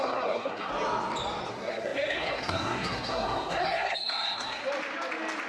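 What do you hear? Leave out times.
Voices calling and shouting across an echoing gym during a basketball game, with a basketball bouncing on the court floor.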